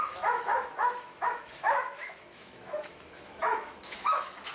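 A dog barking repeatedly in short, sharp barks, several in quick succession, a brief pause about two and a half seconds in, then more barks.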